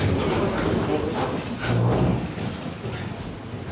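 A roomful of people getting to their feet: chairs scraping and knocking, shuffling and low murmuring, with a heavy thump about two seconds in.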